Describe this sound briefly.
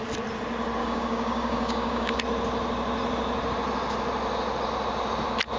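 Diesel train in motion, heard from inside the carriage at the window: a steady engine drone with a low rumble.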